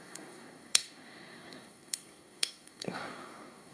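A thin screwdriver clicking against the small metal parts of an S.T. Dupont Maxijet jet lighter, four sharp clicks spread over a few seconds, the loudest about a second in, then a brief softer rasp about three seconds in. The screwdriver is the wrong size for the screw.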